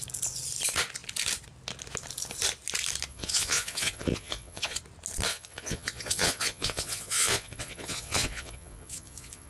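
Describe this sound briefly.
Hands handling a thin clear plastic bottle packed with beetle-rearing soil: irregular crackles, crinkles and rustles of flexing plastic and shifting substrate.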